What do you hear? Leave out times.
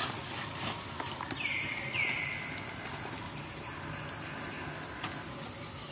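Forest ambience: a steady high-pitched insect drone, crickets or similar.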